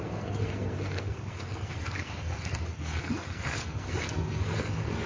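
Repeated light splashes of people wading through ankle-deep seawater, one step about every half second, over a steady low rumble of wind on the microphone.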